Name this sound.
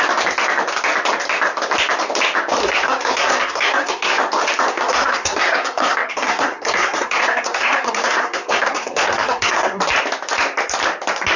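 clapping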